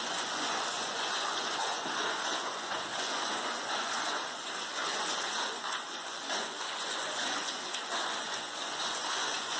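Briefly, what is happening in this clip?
Heavy hail and rain pelting hard ground and roofs: a dense, steady clatter of countless small impacts in a loud hiss.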